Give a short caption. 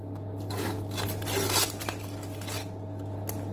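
Dry, papery skin of a brown onion crackling and tearing as it is peeled off by hand, in short irregular bursts.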